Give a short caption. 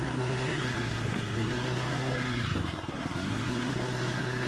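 Small Honda scooter engine running while riding, its pitch rising and falling several times as the throttle is opened and eased.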